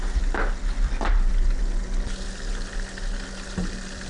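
Butter sizzling and bubbling in a saucepan as it finishes browning, stirred with a silicone spatula. Two brief clicks about half a second and a second in.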